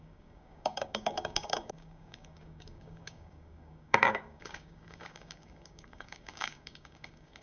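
A quick run of clinks and rattles about half a second in, then a single sharp knock about three and a half seconds in. After that comes soft crinkling as a coffee stick sachet is handled and torn open.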